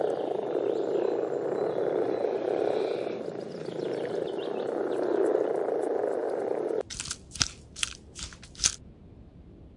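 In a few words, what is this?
frogs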